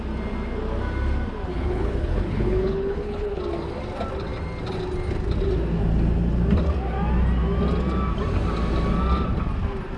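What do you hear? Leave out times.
Toyota counterbalance forklift driving and manoeuvring, heard from the driver's seat: a low running rumble under a whine that rises and falls in pitch.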